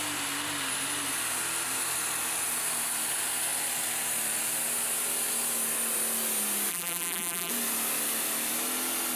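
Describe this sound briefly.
Pro stock pulling tractor's turbocharged diesel engine at full throttle under load, dragging the weight sled.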